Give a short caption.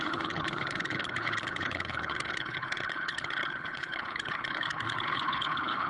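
Motorcycle engine and road noise at low speed in slow traffic, recorded from the rider's own bike: a steady run with a whine whose pitch drifts slowly.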